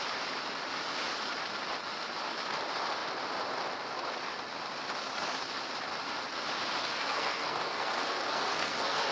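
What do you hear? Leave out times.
Steady wind rush over a helmet-mounted camera while riding at speed.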